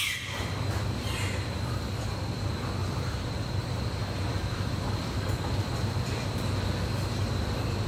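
A piglet gives one short high squeal, falling in pitch, about a quarter of half a second in. It sits over a steady low mechanical drone in the pig barn.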